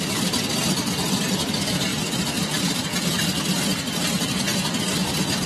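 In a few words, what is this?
truck exhaust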